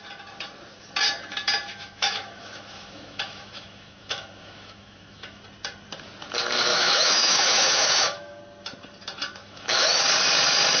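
Cordless drill running in two bursts of about a second and a half each, countersinking a screw hole in a mild steel boiler band. Light clicks and knocks of handling come first.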